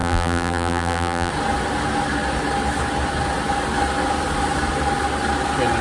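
Steady mechanical hum with a constant high tone running underneath, the sound of a motor or fan running, with no distinct events.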